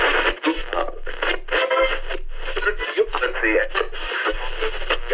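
A voice coming through a small radio: thin, tinny speech with a low hum under it, broken by a few short gaps.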